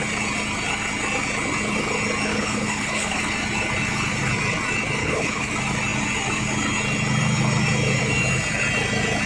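Helicopter in steady flight, heard from inside the cabin: a continuous engine and rotor drone with a low hum and a thin higher whine, swelling slightly about seven and a half seconds in.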